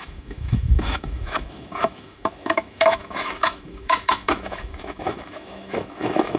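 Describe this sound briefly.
Crumbly red casting mould being broken up and scraped away in a steel wheelbarrow with a metal rod: irregular crunching and scraping of the mould lumps, with sharp clinks of the rod against the barrow and the freshly cast water-inlet part.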